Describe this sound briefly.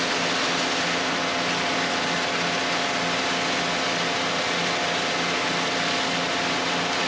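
DAF combi jetting and vacuum tanker running its engine and pumps, a loud steady drone with a constant hum, while water from the jetting hose sprays into the grease trap.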